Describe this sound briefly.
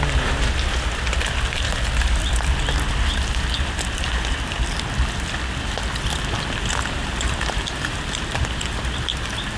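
Several cats chewing and crunching whole raw fish, a steady run of wet clicks and crackles.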